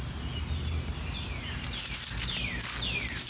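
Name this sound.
bird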